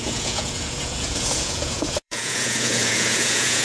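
Steady high hiss of HO-scale model trains running on their track. About two seconds in it cuts out for a moment, then comes back louder.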